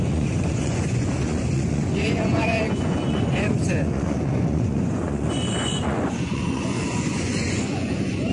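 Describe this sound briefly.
Motorcycle running at road speed, its engine and the rushing air over the microphone making a steady, loud noise.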